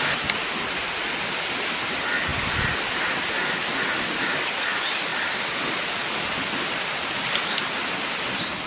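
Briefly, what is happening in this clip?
Wind rushing through tree leaves, a steady loud hiss, with faint repeated chirping and a few light clicks.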